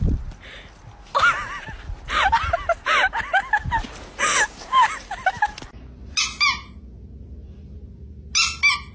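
A dog's rapid high whines and yelps, then two short high squeaks about two seconds apart.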